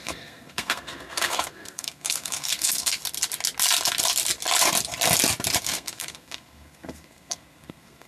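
Shiny plastic wrapper of a hockey card pack being torn open and crinkled by hand. There is a dense run of crackling from about one and a half to five and a half seconds in, then a few faint clicks.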